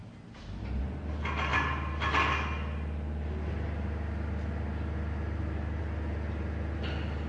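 Soco System T-10 carton sealer's side-belt drive motors switching on about a second in and running with a steady low hum. Shortly after it starts, about a second of metallic scraping and squeaking comes as the top head is handled.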